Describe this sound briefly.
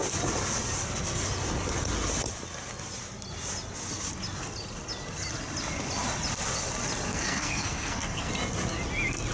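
Alpkit Soloist tent's flysheet rustling as it is pulled into shape and pegged out, coming and going, with scattered sharp clicks and knocks from the tent pegs being handled and pushed in.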